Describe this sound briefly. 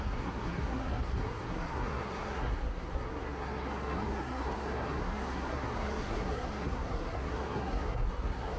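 Shantui crawler bulldozer's diesel engine running steadily under load as the dozer pushes soil, its pitch shifting slightly, with a few sharp clanks along the way.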